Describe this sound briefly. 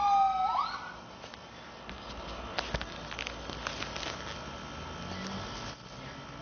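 An emergency-vehicle siren wailing.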